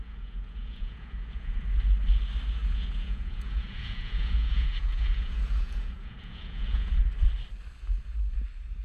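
Skis sliding and carving on packed snow, a rushing hiss that swells louder about three times, with heavy wind buffeting on the action camera's microphone from the downhill speed.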